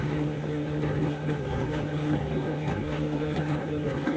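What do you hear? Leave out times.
Candy front-loading washing machine running in its rinse cycle: a steady motor hum with water sloshing and splashing in the drum.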